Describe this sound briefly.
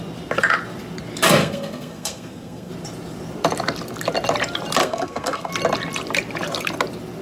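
Raw fish fillets being mixed by hand in a bowl of seasoning.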